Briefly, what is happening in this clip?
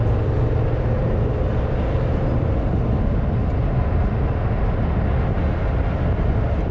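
Steady rush of wind and road and engine noise from a motorcycle riding at speed, heard from a camera mounted on the bike.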